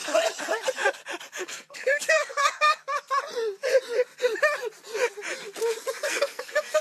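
A person laughing hard in short, high-pitched repeated bursts, with gasping breaths between them.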